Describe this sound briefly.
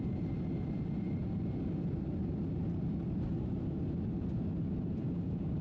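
Boeing 767-300 jet engines at takeoff power, heard inside the cabin over the wing.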